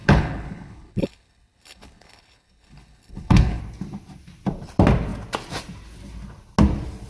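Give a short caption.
Inner door trim panel of a ZAZ-968M being pried off the door by hand, its push-in clips popping loose: a series of about six sharp knocks and thunks at irregular intervals.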